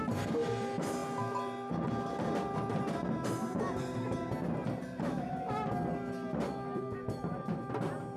letzte Session
die letzte wunderbare wilde Session... letzte, allerletzte. wir sehen uns wieder!